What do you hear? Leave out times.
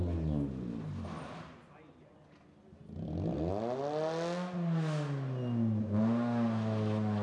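Suzuki Swift rally car's engine driven hard on a gravel stage, its pitch climbing through each gear and dropping on upshifts and when lifting and braking for corners.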